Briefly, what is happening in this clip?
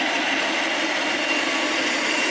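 Diesel locomotive engine running steadily.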